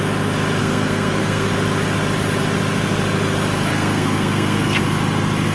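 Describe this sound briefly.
BMW E90's engine idling, heard inside the cabin while not yet warm.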